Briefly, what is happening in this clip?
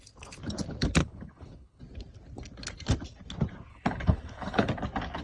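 Toy trains being handled and set down one after another: an irregular run of clicks, clacks and small rattles as the pieces knock against each other and the ledge.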